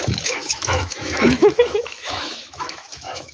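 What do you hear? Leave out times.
Dogs, a young Portuguese Podengo and an older Boxer-Pointer cross, giving short whines and yips as they meet and play, over a busy run of quick clicks and scrapes.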